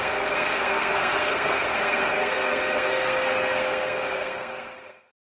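Vintage film projector running, a steady mechanical whirring with a hum, fading out about four and a half seconds in and cutting to silence just after.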